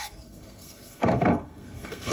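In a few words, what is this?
knife scraping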